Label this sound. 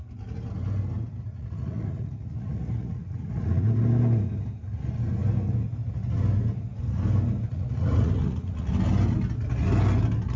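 truck engine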